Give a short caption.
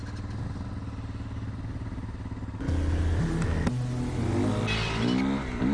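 2016 Honda CRF250L's single-cylinder engine, with a modified exhaust, idling steadily.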